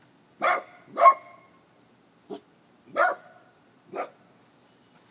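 Small dog barking: five single barks at uneven intervals, one of them faint.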